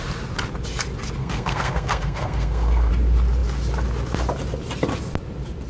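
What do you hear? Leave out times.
Pages of a glossy photo magazine being turned and handled by hand.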